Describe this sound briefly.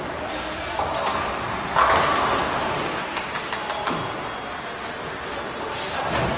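Ten-pin bowling alley din: bowling balls rumbling down the wooden lanes and crashing into pins.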